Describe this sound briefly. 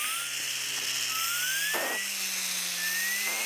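Sbabam Tornado blow-powered toy car being blown into through its turbo, spinning the mechanism inside.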